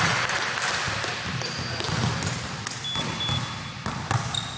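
Basketball bouncing on a gym's wooden-sprung court floor, a handful of scattered thuds, with a few short high squeaks in the second half, all echoing in a large hall.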